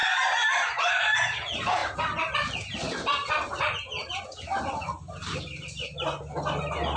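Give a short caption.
A flock of chickens clucking, with roosters crowing several times in long loud calls.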